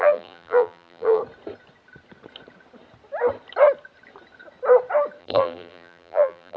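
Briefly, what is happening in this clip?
Hunting dog barking in short, high yelps.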